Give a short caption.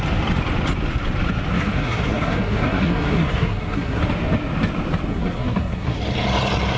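A Class 33 and Class 24 diesel locomotive pair hauling a passenger train past, engines running under power.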